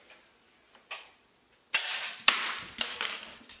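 Nerf dog-treat blaster being fired, with sharp snaps and knocks as the hard plastic-like treats land and skitter on a hardwood floor. A run of smaller clicks follows as the dogs scramble after them, their claws on the wood.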